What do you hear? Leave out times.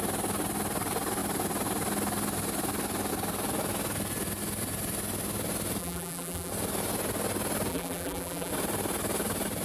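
Helicopter running steadily in flight, heard from inside the cabin: a loud, even rotor and engine drone with a low, constant hum.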